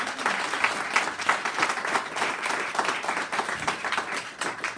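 Applause from a small audience and the panel: many people clapping their hands at once.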